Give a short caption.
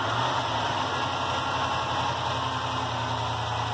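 GM LS V8 being remote-started.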